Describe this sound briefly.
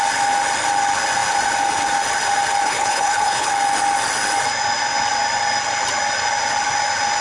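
Wood lathe running with a steady high whine as the wooden blank spins. At times a burn wire rubs against the spinning wood in its grooves.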